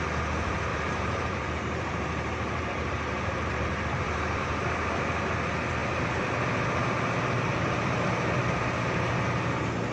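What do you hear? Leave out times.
Hino AK3HR Ranger bus's engine running steadily under way, heard from inside the cab together with constant road and cabin noise.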